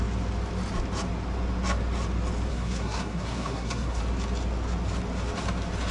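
Light scrapes and a few scattered soft knocks as a refractory piece is handled and set back into the top of a Dutchwest wood stove, over a steady low hum.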